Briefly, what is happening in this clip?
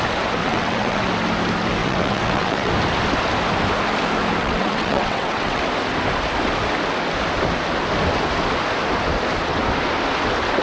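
Fast-flowing river water rushing steadily, with wind gusting on the microphone.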